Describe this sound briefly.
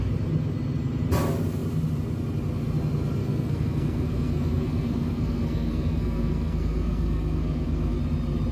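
Inside a NefAZ 5299 city bus under way.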